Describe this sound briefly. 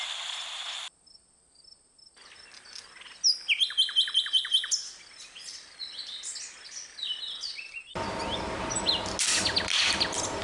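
Small birds chirping and twittering in short, fast trills, in groups with gaps between them.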